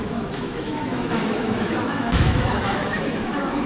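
One loud thump about two seconds in, a football hitting the gym floor, over background voices.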